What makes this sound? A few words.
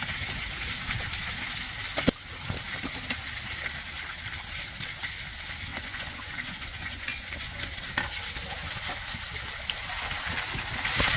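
frying food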